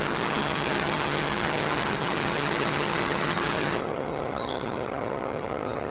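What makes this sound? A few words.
outdoor ambience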